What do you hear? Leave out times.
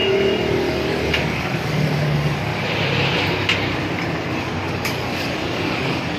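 Steady street traffic noise.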